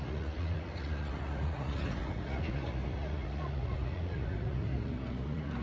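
City street traffic noise with a vehicle engine running nearby, a steady low drone, joined by a second steady hum near the end.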